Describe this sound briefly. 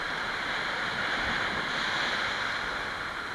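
Steady wash of sea surf surging and breaking against the foot of the cliff below.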